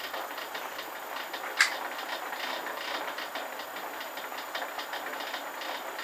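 Clarke CL500M mini lathe running under power during thread cutting, its gear drive clicking rapidly and evenly over a faint motor hiss. One sharp click comes about one and a half seconds in.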